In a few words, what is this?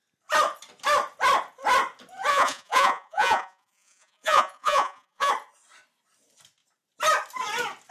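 dog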